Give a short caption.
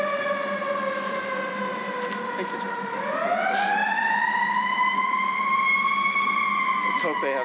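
Emergency vehicle siren passing in the street, wailing.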